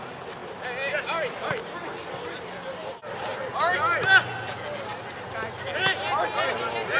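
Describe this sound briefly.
Distant shouts and calls from soccer players and sideline spectators during a match, short cries scattered throughout.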